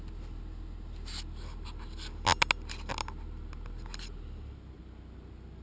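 Handling noise from a pole-mounted camera being set in place: a few sharp knocks and scrapes, the loudest three close together about two seconds in, over a low steady hum.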